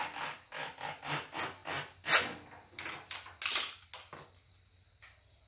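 Rough scraping and rubbing strokes, several a second, with two louder ones about halfway through. They die away after about four and a half seconds.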